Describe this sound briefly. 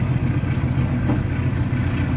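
Diesel-electric locomotive engine running steadily at a low, even hum, with no change in pitch.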